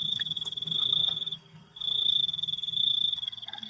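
A cricket trilling close by: one high, steady, rapidly pulsed trill that breaks off for a moment about one and a half seconds in, then starts again and stops near the end.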